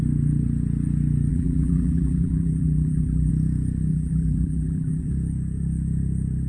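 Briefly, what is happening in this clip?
Low, steady engine hum, slowly fading away.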